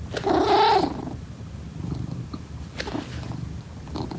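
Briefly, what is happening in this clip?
A domestic cat purring softly and steadily at close range.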